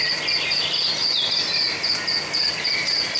Soundscapes > Nature
Late June Suburban Soundscape
Time period represented here is approximately 03:50 to 05:40 on 26th June, 2025. Sunrise was at 04:42. A cricket (I don't know the species, but will amend this description if I am able to determine this) can be heard from the start as well as distant birds. The first birds to be heard close by are Eurasian magpies. Others that can be heard include common wood pigeon, carrion crow, common blackbird, dunnock, house sparrow and great spotted woodpecker. The microphones were fixed to stems of a Buddleia close to an oak tree in a residential area that can be considered suburban. Recorded with a Zoom F3 and Earsight Standard Stereo Pair of microphones.